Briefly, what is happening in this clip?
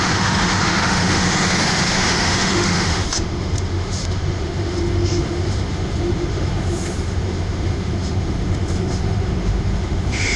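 Automatic tunnel car wash heard from inside a car cabin: a steady hissing rush of the wash runs.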